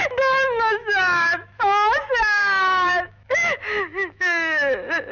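A woman crying and pleading in a high, wailing voice, in a run of short sobbing cries broken by brief pauses.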